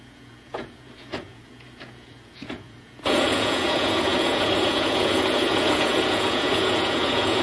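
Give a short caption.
Homemade metal lathe running. First comes a low hum with a few sharp clicks.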